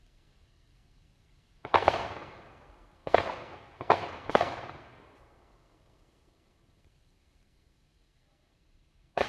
Schiessplatz im Reinhardswald, leichter Sommerregen und mein Telefon
gemeindefreies Gebiet, Germany